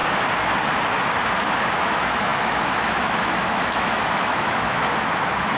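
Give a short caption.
Steady road traffic noise from a city street: an even wash of passing cars and buses with no single vehicle standing out.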